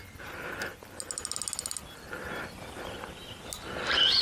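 Fishing reel's drag ticking in a quick run of clicks about a second in, as a hooked fish pulls line off the reel under load. A single click follows later.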